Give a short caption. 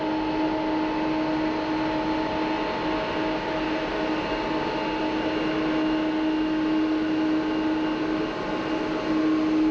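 Boeing 777-200ER's twin turbofan engines at low power as the airliner taxis, a steady whine of several held tones over a rushing hiss.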